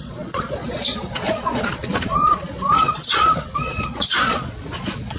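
Infant macaque's distress cries: repeated shrill screams, each one short and arching in pitch, several over a few seconds.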